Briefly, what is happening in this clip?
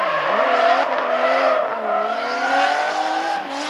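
Nissan 350Z's 3.5-litre V6 engine revving up and down hard through a drift run, its pitch swinging again and again, with tyres squealing in several bursts.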